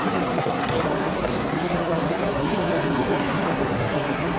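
Steady rush of river water flowing over rocks below a waterfall.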